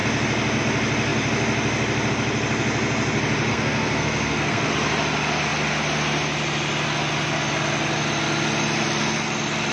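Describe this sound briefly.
Perkins diesel engine of a refurbished 150 kVA generator set running steadily at rated speed, generating about 228 V per phase. The engine note stays even.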